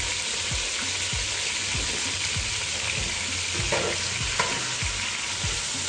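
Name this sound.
frying meat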